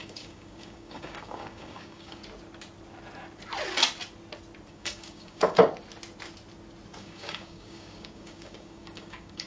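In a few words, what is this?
masking tape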